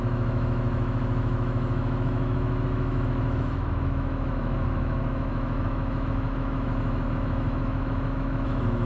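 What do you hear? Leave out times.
Caterpillar 140M motor grader running, heard from inside the cab.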